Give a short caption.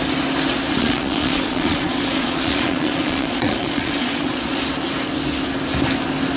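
Veal pieces and onion chunks sizzling in a nonstick wok as a wooden spatula stirs them, over a steady low hum.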